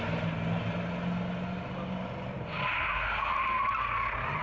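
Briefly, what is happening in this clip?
A motor vehicle's engine running and slowly rising in pitch as it speeds up.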